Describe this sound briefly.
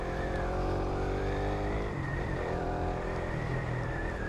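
Suzuki Raider 150 FI's single-cylinder four-stroke engine pulling under acceleration.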